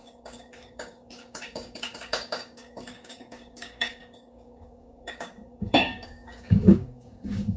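Metal kitchenware clinking and ringing in quick, irregular strokes over a steady low hum, then a few louder, heavier thumps near the end.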